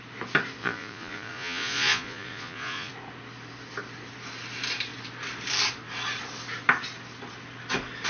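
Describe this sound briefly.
Kitchen knife cutting celery stalks on a cutting board.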